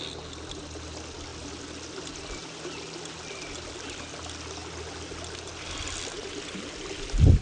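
Steady rushing outdoor noise like flowing water, with a faint low motor-like hum underneath. A short loud low thump comes near the end.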